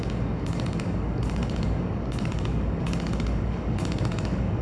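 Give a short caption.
Laser spot welder firing pulses into a metal test piece.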